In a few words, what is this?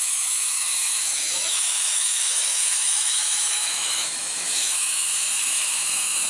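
steam locomotive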